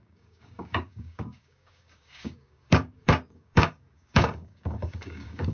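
Wooden knocks and thunks on a workbench as a guide board is freed from bench holdfasts and the holdfasts are moved. There is one sharp knock at the start, then a quick run of four more between about three and four and a half seconds in, with softer rubbing and handling of wood in between.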